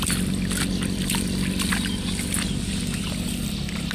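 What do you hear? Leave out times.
Hands weeding in a flooded rice paddy.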